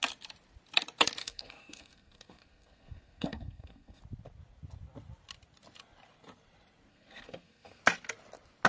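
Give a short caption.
Dry firewood being broken and handled: scattered sharp cracks and knocks of wood.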